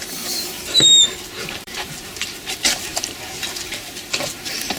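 Irish wolfhound puppies moving about on paving, with scattered light clicks and scuffs of claws and paws. A puppy gives one short, high-pitched whine about a second in.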